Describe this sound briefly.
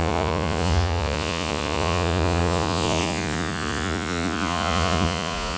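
Claas Arion tractor's diesel engine running steadily under load as it pulls a plough through the soil.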